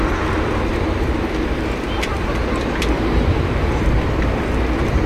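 Jet airliner engines running with a steady low rumble and a faint hum.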